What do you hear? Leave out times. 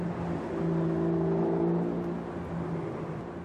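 Two sports car engines passing one after the other.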